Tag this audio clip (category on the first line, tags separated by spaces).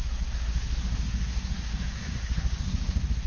Soundscapes > Nature
meadow phenological-recording nature natural-soundscape raspberry-pi soundscape field-recording alice-holt-forest